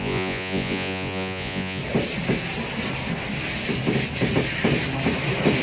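Chalkboard eraser rubbed over a chalkboard, wiping off chalk writing: a faint, steady scrubbing hiss.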